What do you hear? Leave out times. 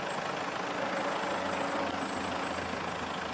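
Kubota compact tractor's diesel engine running at low revs as the tractor is driven slowly across the paved lot.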